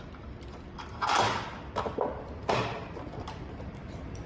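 The cover of a T8 fluorescent tube fixture being fitted back onto its batten: a scraping rub about a second in, then a few light clicks and one sharper clack as it seats.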